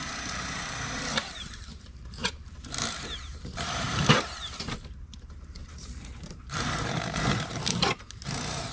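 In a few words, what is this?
electric knife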